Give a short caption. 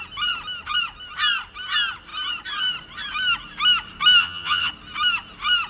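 Gulls calling.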